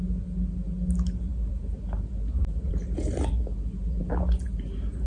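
Close-miked drinking sounds from a can: a few separate gulps and swallows with wet mouth sounds, over a steady low hum.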